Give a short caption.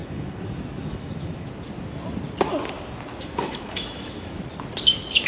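Tennis ball struck by rackets during a doubles rally on a hard court.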